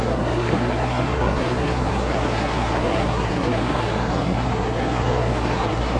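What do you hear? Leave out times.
UTV engine running steadily at speed on a dirt track.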